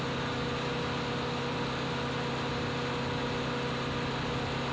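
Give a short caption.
Steady noise of aircraft turbine machinery around a B-52 bomber, with a constant hum.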